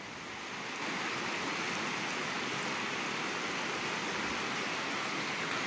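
Shallow, rocky mountain river rushing over stones in a steady roar of water, growing louder about a second in.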